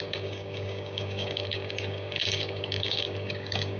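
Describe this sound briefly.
A hen's egg cracked and pulled apart by hand over a plastic bowl: a few short crisp cracks and crackles of eggshell.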